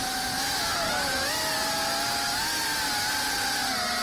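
FPV drone's brushless motors and propellers whining, the pitch wavering up and down as the throttle changes, recorded close up by the camera on the drone.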